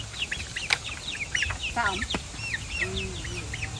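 Chickens: a steady stream of short, high peeps, with a longer falling call about two seconds in and a low cluck about three seconds in, over a steady low rumble.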